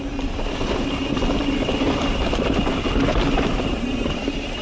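Mountain bike riding over a dirt singletrack: tyre and frame rattle from the rough ground, with a steady faint buzz and a cluster of sharp knocks about halfway through.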